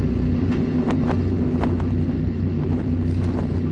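A steady low mechanical rumble with a held hum, broken by scattered sharp clicks.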